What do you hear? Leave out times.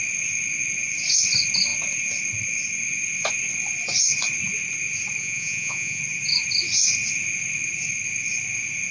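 Night insects calling. One keeps up a steady high trill.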